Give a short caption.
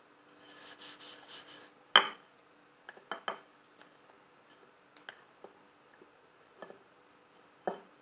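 Wooden rolling pin rolling out small rounds of bread dough on a granite countertop.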